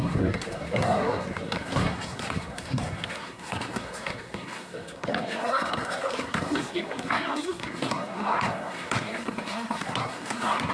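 Players' voices calling out during a basketball game, with a basketball bouncing on a paved court and the scuffs and knocks of running footsteps.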